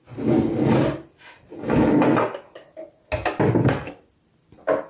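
Plastic Sylvanian Families Bluebell Cottage toy house being dragged and turned on a tabletop: two rough scraping swells, then a quick cluster of knocks and clatter.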